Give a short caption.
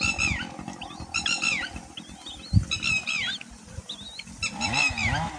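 Young birds of prey cheeping.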